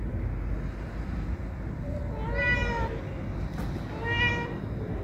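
Domestic cat meowing twice: a longer meow about two and a half seconds in and a shorter one about a second and a half later.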